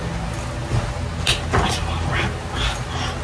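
A single sharp click or snap about a second in, followed by a few softer clicks and faint rustling over low room noise.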